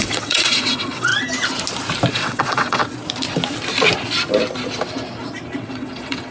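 Light handling noise: scattered clicks, knocks and rustles as tools and a plastic fuel jug are moved about on plastic sheeting, fading to quieter fumbling near the end.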